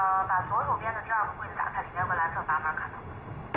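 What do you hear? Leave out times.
Speech only: a voice giving instructions over the telephone, sounding thin and narrow as through a phone line.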